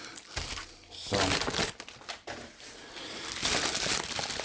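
Plastic bubble-wrap packaging crinkling as it is handled, with a denser stretch of crinkling in the second half.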